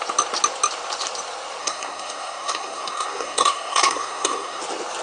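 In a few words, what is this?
handling noise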